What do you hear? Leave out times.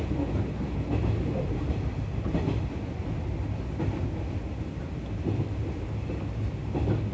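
Interior running noise of a JR 415-series electric multiple unit at speed: a steady rumble of wheels on rail, with scattered clicks from rail joints.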